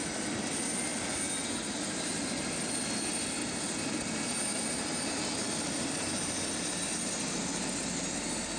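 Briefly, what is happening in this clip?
MBB Bo 105 helicopter's twin turboshaft engines running up on the ground with the main rotor turning.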